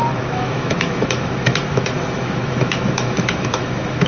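Fingers tapping the plastic keys of a pink desktop calculator: a dozen or so light, irregular clicks as numbers are entered.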